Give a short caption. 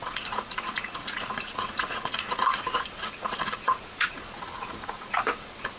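Plastic stirrer scraping and clinking around the inside of a plastic cup while gypsum plaster is mixed with water. The stirring comes in several stretches, with a few sharp knocks against the cup.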